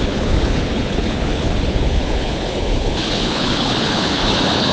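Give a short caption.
Sea waves breaking and washing up a sandy beach, with wind rumbling on the microphone.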